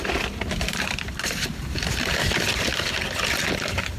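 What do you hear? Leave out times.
Food packaging crinkling and rustling in the hands, in irregular crackling handfuls, as chips are taken out.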